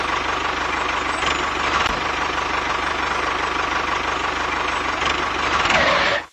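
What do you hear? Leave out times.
Tractor engine running steadily.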